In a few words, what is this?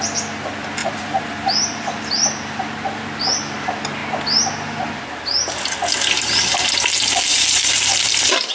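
frying food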